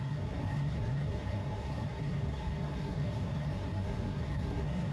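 Steady background hum and hiss with a faint, constant high whine, like a running fan or air conditioner or electrical noise in the recording; no strokes or clicks stand out.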